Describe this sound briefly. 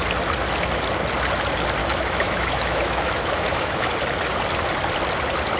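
Running water flowing steadily, an even rushing and bubbling with no pauses or changes.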